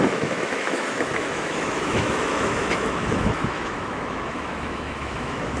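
Road traffic crossing a railway level crossing: cars and a van driving over the crossing close by, a steady mix of tyre and engine noise with a low rumble in the second half, fading out near the end.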